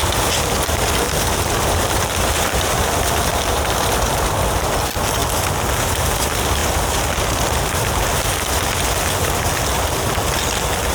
flight control point, Tempelhofer Feld, Berlin - wind in fence, paper stripes
former flight control point on Tempelhof airport, the fence is covered with a lot of paper stripes fluttering in the wind.
(SD702, AT BP4025)
Berlin, Germany, 28 October 2012, ~10:00